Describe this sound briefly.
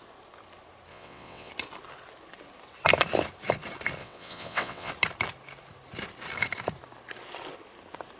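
Insects chirping outdoors in one steady high tone, with scattered knocks and rustles from someone moving about close by.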